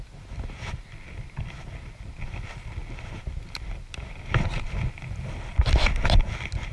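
Wind rumbling on the microphone, with clicks and knocks from a spinning rod and reel being handled and cast; the loudest knocks come about five and a half seconds in.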